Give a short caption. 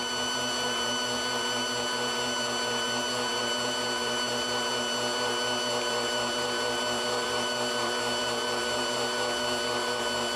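400-watt Bosch Compact Kitchen Machine running steadily as it creams butter and sugar.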